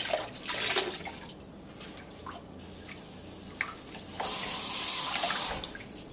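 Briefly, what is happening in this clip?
Kitchen tap running into a sink.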